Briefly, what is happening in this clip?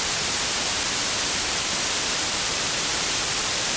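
Loud, steady hiss of static with no change, strongest in the high end, from a corrupted recording whose sound has broken down to noise.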